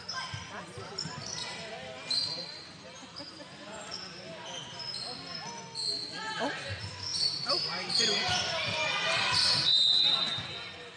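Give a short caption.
Indoor basketball game sounds: a basketball bouncing and sneakers squeaking on the hardwood court, under the chatter of spectators in an echoing gym.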